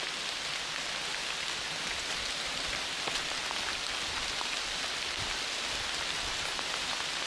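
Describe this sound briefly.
Steady rain falling on wet ground, leaves and concrete, with scattered drip clicks.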